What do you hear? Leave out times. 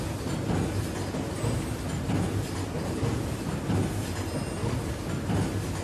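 Several automatic paper plate forming machines running together.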